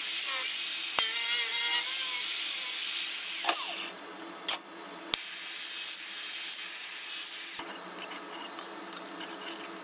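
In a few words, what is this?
power tool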